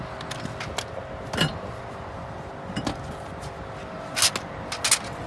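A handful of short metallic clanks and knocks as a car's wheel is pulled off its hub and a cordless impact wrench and loose parts are handled and set down, the loudest two near the end, over a steady faint hum.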